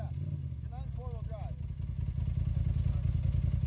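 Polaris RZR side-by-side engine running at low revs, a steady low rumble.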